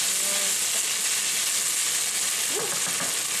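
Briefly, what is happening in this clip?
Minced pork and sliced onion frying in a nonstick frying pan, a steady sizzle, with a wooden spoon stirring through the meat.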